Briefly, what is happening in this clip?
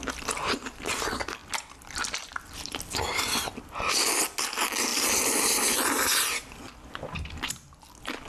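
Close-miked eating of sauced seafood and noodles: wet, sticky chewing and crunching bites with many sharp clicks, broken by several long, loud slurps of noodles.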